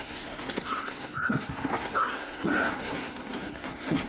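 Aluminium foil crinkling and rustling as it is pulled from the roll and pressed around a banana-leaf fish parcel, with a few short bird chirps.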